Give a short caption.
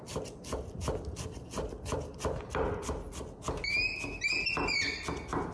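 Knife chopping on a wooden cutting board.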